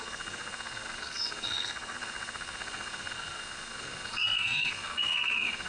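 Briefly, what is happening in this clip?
African bush ambience.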